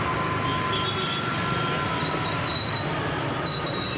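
Steady background noise with faint, thin, high-pitched squealing tones that come and go.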